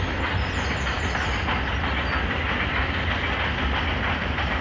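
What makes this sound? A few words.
steam locomotive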